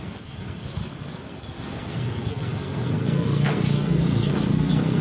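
Birds chirping in the background: short, high, falling chirps repeated about two or three times a second from about three seconds in, over a low hum that swells about halfway.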